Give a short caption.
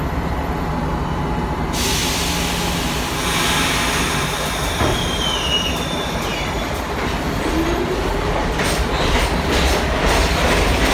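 R46 subway train approaching through the tunnel and running into the station.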